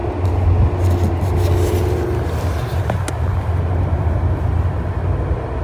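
A steady low hum, with one sharp click about two and a half seconds in.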